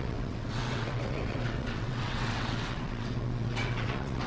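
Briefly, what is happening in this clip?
Electric garage door opener running steadily, raising a sectional garage door: a constant motor hum with the door's rollers rattling and clicking along the tracks.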